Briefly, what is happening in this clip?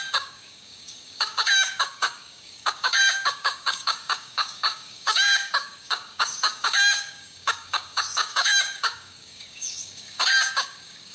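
Hen cackling.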